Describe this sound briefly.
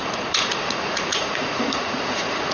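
Steel chain-link handcuffs clinking as the cuffed wrists twist and turn.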